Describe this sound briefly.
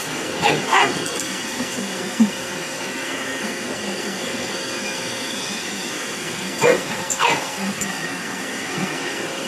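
Pug barking in short bursts over the steady whir of a running Roomba robot vacuum.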